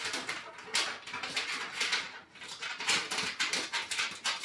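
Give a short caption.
Galvanized corrugated steel raised-bed panels being handled while nuts are threaded onto bolts by hand: a close, irregular run of small metallic clicks, taps and scrapes.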